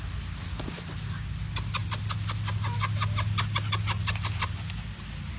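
A steady low hum, with a run of about twenty quick, sharp clicks in the middle, some seven a second, for about three seconds.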